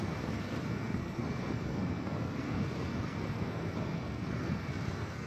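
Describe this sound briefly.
Motorcycle riding along at a steady pace: a steady rush of wind over the microphone, mixed with engine and road noise.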